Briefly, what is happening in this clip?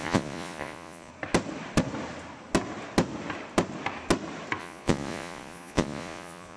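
Aerial firework shells bursting in a rapid, unbroken barrage.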